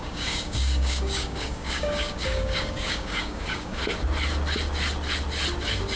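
A wet flat paintbrush stroking back and forth across 300 g watercolour paper, blending a gouache wash. It makes faint, quick, scratchy rubbing strokes, about four a second, with a couple of small clicks a little after four seconds in.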